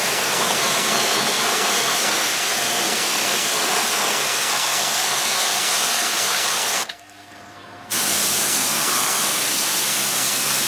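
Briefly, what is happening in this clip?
A Kranzle K7 pressure washer's jet sprays water onto car bodywork with a steady hiss, rinsing diluted all-purpose cleaner and loosened grime and moss out of the trim and crevices.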